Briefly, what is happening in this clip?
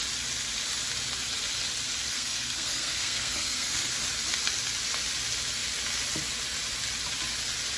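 Beef strips sizzling in butter in an electric skillet, a steady frying hiss, with a few short knocks against the pan as the strips are turned.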